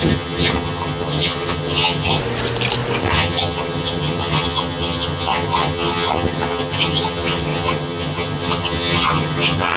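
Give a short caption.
Close-miked chewing and wet mouth smacking of a man eating syrup-soaked banana nut pancakes with walnuts: many small clicks.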